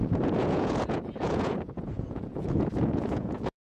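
Heavy wind buffeting the microphone, a loud rush of noise that cuts out abruptly near the end.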